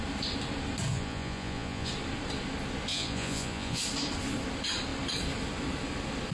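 Light clicks and taps of a filleting knife and chainmail glove against a plastic cutting board while trevally is filleted, with one louder thump near the end, over a steady low hum.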